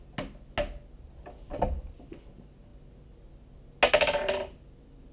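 Plastic board-game pieces handled on a wooden tabletop: a few light knocks, then a brief louder clatter about three and a half seconds in.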